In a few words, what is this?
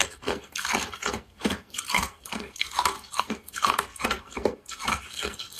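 ice chewing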